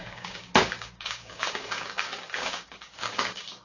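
Fingers picking and pressing at a cardboard advent calendar door to push it open: one sharp crack about three-quarters of a second in, then a run of irregular small clicks and scratches.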